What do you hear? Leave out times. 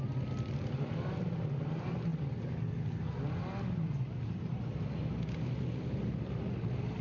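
Several demolition-derby compact cars' engines running and revving together, their pitches rising and falling as the drivers rev.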